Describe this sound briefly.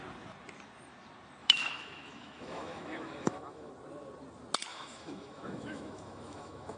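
Metal baseball bat striking tossed balls in batting practice.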